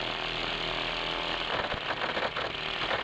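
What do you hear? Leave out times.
Weed Eater string trimmer running steadily at high speed.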